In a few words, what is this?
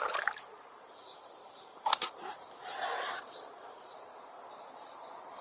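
water pouring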